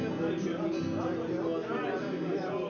Bratislava, Drevená dedina - Trampský večer - Tramp evening
Every wednesday evening Bratislava‘s Tramps are gathering in some of the few remaining long standing pubs to celebrate their tradition, drinking and singing together.
Bratislava, Slovakia, 19 March, ~20:00